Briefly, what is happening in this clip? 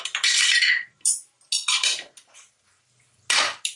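Cookware clattering against a kadai: a glass lid and a steel spatula knocking and scraping against the pan in several short bursts.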